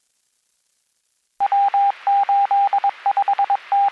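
Morse code identifier on a police radio channel: a steady beep keyed in dashes and dots over radio hiss, starting about one and a half seconds in after near silence. It is the kind of automatic station identification a radio repeater sends in Morse code.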